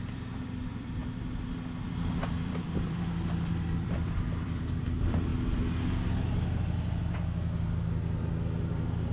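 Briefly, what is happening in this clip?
Riding lawn mower's engine running steadily.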